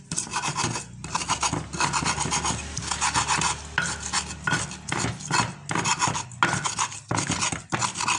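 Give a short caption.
Pestle grinding and scraping a wet peanut-and-chili rujak paste in a stone mortar (cobek), in rapid repeated rasping strokes.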